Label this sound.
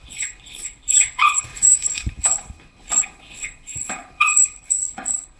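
dog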